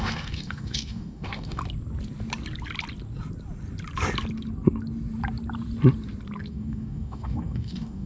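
Shallow lake water splashing and dripping as a stringer of snakehead fish is dipped into it and lifted out, in irregular small splashes and drips, with two sharper clicks about four and a half and five and a half seconds in.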